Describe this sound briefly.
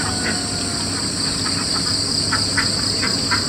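Insect chorus: a steady, shrill, high-pitched drone of many insects.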